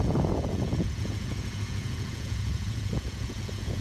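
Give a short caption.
Several motorcycle engines idling together.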